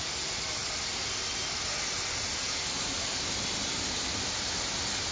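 A 4.5 HP, 200 bar high-pressure washer sprays a jet of water through its white nozzle: a steady, loud rushing hiss with a low hum beneath it.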